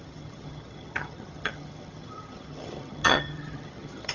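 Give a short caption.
A few separate metallic clinks of a spoon against a steel pot.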